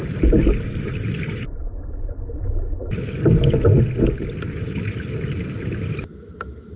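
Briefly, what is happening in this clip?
Mountain stream water heard underwater through a submerged action camera: a muffled rushing and bubbling of the current with occasional sharper splashy gurgles, its tone changing abruptly several times as different clips are cut together.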